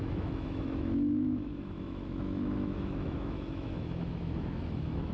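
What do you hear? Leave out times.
Vehicle engine running under way, its pitch rising and falling several times as it speeds up and eases off.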